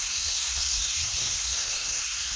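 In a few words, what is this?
spray can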